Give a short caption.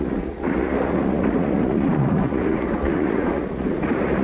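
Battle noise on an old film soundtrack: a continuous din of cannon fire and explosions.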